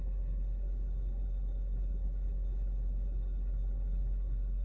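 Steady low rumble of a parked semi truck's diesel engine idling, heard inside the cab.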